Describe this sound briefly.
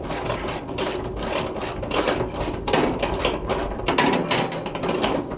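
Socket ratchets clicking rapidly and steadily as the hood hinge bolts on a 1972 Chevrolet Suburban are backed out to take the hood off.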